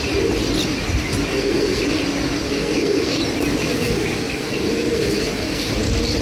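A large flock of streak-throated swallows twittering high and faintly, over a steady, wavering low cooing of pigeons.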